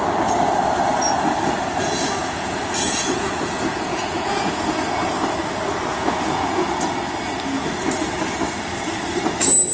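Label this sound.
freight train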